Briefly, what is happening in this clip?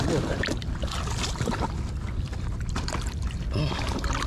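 Shallow muddy water sloshing and splashing in irregular bursts as a person wades through it and reaches into it by hand, over a steady low rumble.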